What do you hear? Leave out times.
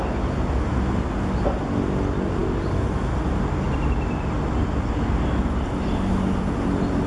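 Steady low rumble of motor traffic.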